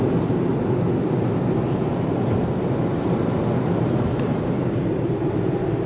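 Steady road and engine noise inside a truck cabin while driving, a constant low rumble with no change.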